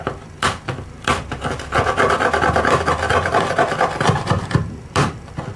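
Thumb and fingers rubbing and scraping leftover PVA release film and resin flashing off a wet polyester chop-strand-mat mould, a quick scratchy rubbing with a few sharp clicks among it.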